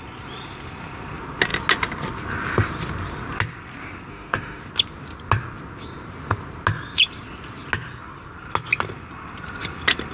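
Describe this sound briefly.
A knife chopping into small blocks of wood on a log stump, splitting and trimming pieces of a small log.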